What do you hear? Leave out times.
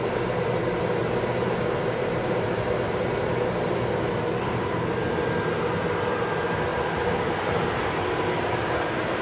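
Fadal VMC 3016 vertical machining centre powered up, giving a steady whirring hum with several steady tones over it.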